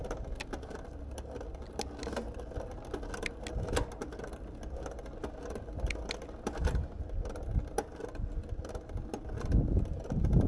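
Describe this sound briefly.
Bicycle being ridden, heard from a handlebar-mounted camera: a steady low hum of the ride with frequent small clicks and rattles from the bike over the road surface.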